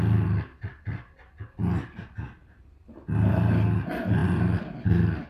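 Shiba Inu dogs growling in play during a tug of war over a rope toy: a long low growl near the start, a run of short growls, then a long steady growl from about halfway.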